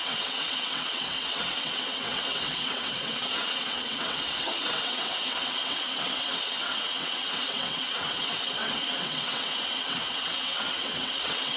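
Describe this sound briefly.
CNC vertical machining center spot-drilling holes in a metal plate, giving a steady high hiss.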